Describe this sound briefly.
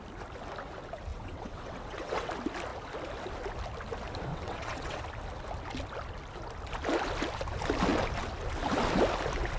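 Small waves lapping at a lake shore.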